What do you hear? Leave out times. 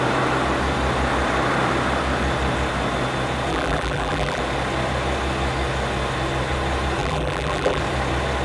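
Steady low idling hum of machinery, with a few faint clicks late on.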